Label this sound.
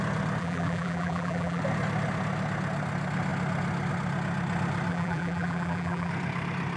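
truck engine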